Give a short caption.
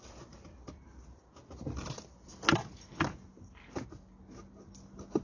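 Plastic clicks, knocks and rubbing as the mass airflow sensor housing is worked loose from the plastic intake duct by gloved hands.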